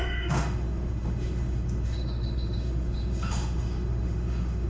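Veterinary patient monitor beeping: a brief multi-tone beep right at the start, then a run of short high beeps about two seconds in, over a steady low hum. A sharp knock about half a second in is the loudest sound, with a few light clinks a little after the middle.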